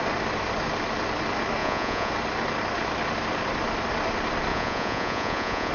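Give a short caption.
Truck engine running steadily, with a few sharp metallic knocks and short spells of deeper rumble.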